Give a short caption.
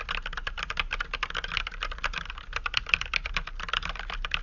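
Steady normal-speed typing on an Archon AK87 hot-swap mechanical keyboard fitted with unlubed Everglide Red 67g linear switches with switch films and white PBT keycaps: a dense, continuous stream of key clacks.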